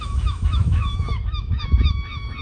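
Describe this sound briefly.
Gulls calling: a rapid run of short, sharp calls, two birds overlapping at different pitches.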